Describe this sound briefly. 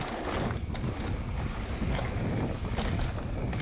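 Steady wind rush buffeting the microphone during a fast mountain-bike descent on a natural dirt trail, with scattered clicks and knocks from the bike over rough ground.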